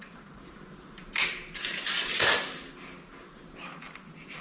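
Hands wrapping string around a pencil: faint handling clicks and rustles, with two sharper taps about one and a half and two and a half seconds in.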